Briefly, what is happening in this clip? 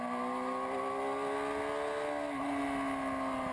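2006 Honda CBR600RR's inline-four engine heard onboard at speed, its pitch rising, falling slowly and holding steady through corners.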